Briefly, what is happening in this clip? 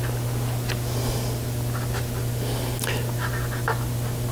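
Razor blade scraping and dragging wet paint across illustration board: faint, scattered scratches and small ticks over a steady low hum.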